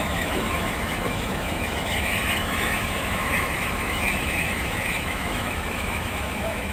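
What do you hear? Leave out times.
Steam locomotive letting off steam: a steady hiss with no chuffing.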